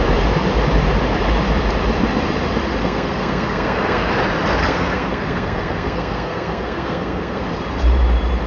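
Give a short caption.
Freight train of container flat wagons rolling past on the rails, slowly fading as the last wagons draw away.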